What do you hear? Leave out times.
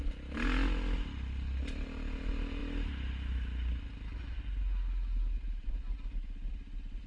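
An engine running on the move, its note coming and going in stretches, over a heavy low rumble with occasional clatter.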